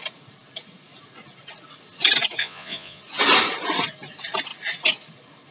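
Saw chain clinking and rattling against the steel guide bar of an angle-grinder chainsaw attachment as it is fitted by hand, with scattered small clicks, two short rattles midway, and a sharp click about four and a half seconds in.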